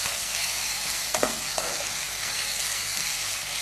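Onion, chilli and tomato masala sizzling in oil in a stainless steel wok, stirred with a metal ladle. The ladle clinks against the pan twice about one and a half seconds in.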